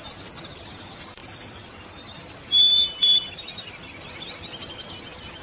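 A small songbird singing: a rapid high trill, then a few clear, loud whistled notes, then a fainter trill.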